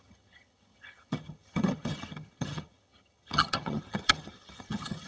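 Snow crunching underfoot and a plastic sled scraping over it, in irregular bursts with a few sharp knocks among them.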